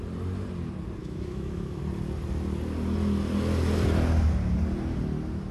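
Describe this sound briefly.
Motorbike engine approaching and passing close by.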